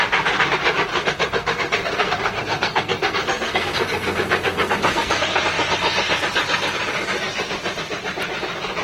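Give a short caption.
Two narrow-gauge 2-8-2 steam locomotives, K-27 #463 and K-36 #488, working hard together up a 4% grade, their exhaust beats running fast and overlapping.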